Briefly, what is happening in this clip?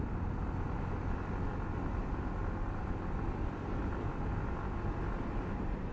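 Yamaha MT-15's 155 cc single-cylinder engine and exhaust running steadily while the bike cruises on the highway, with three short clicks along the way.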